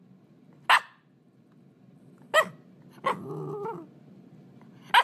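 Eight-month-old Shiba Inu barking: four short, sharp single barks spaced a second or more apart. The third bark, about three seconds in, runs on into a brief low growl.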